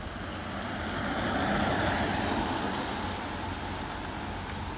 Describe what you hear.
Sound effects > Vehicles
car rain 05
car, engine, rain, vehicle